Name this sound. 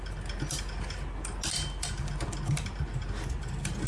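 hex driver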